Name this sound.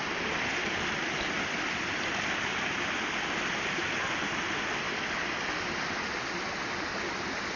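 creek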